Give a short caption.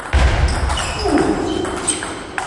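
Table tennis ball clicking sharply off the paddles and the table in an irregular series of rallies, with a couple of heavy thuds.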